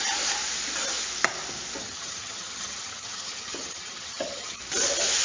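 Tomato-onion masala sizzling in a kadai while a steel ladle stirs and presses the softened tomatoes, with one sharp clink of the ladle on the pan about a second in. The sizzle grows louder near the end.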